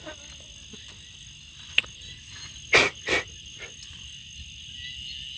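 Night insects, crickets among them, trilling steadily. About one and a half seconds in there is a sharp click, and about two and a half seconds in come two short rattles of a wire-mesh cage trap being handled.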